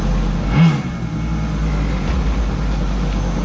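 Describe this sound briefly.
Mini jet boat's supercharged four-cylinder engine, out of a Kawasaki Ultra 250X jet ski, running with a steady low rumble.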